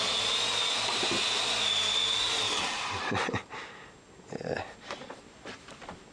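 Parrot AR.Drone quadcopter hovering, its four rotors giving a steady high whine. A little over three seconds in the motors stop and it comes down onto a bed with a couple of knocks, leaving only faint clicks.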